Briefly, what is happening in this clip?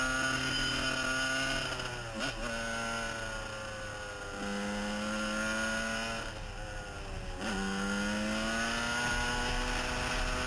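Suzuki RM80 two-stroke dirt bike engine under a rider's throttle.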